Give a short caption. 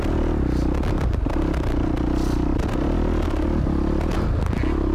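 Yamaha YZ250F four-stroke single-cylinder dirt bike engine running under load on a trail ride. Its note holds fairly steady.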